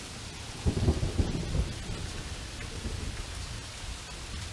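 Heavy rain pouring down steadily. A loud low rumble of thunder comes about half a second in and lasts about a second.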